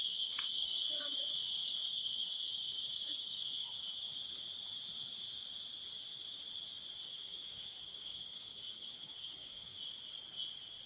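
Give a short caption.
Dense chorus of tropical forest insects, a loud steady high-pitched drone in several layered pitches.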